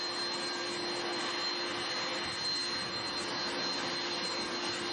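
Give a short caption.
Airbus A330 jet engines running steadily at low power as the airliner taxis, a continuous rushing hiss with a steady high whine over it.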